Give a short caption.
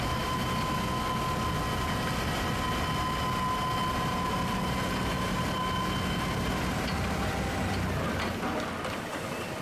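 Fendt 516 Vario tractor driving a front-mounted Dalen snow blower at work, a steady loud engine rumble with a high whine on top as the blower throws snow into a dump truck.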